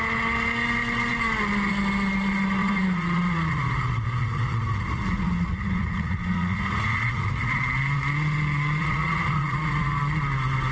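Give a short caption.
Junior Rotax kart's single-cylinder two-stroke engine at racing speed, heard from on board: the note climbs steadily on the straights and drops sharply under braking into the corners, several times over.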